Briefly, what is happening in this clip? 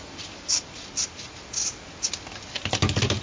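Scissors snipping through a shoe's upper.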